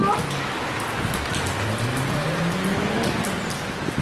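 Steady rain hiss with drops pattering on the street and umbrellas. A voice is heard briefly at the start, and a low sound rises steadily in pitch for about two seconds in the middle.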